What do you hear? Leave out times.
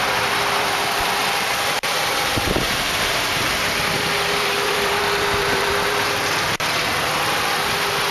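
A Volkswagen 1.8-litre turbocharged four-cylinder engine idling steadily under the open hood.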